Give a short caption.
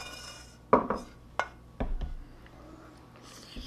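Fried rice being scraped from a frying pan into a ceramic bowl: chopsticks scrape and click against the pan, and the pan knocks against the bowl's rim.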